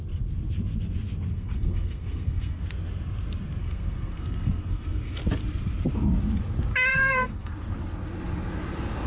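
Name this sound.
cat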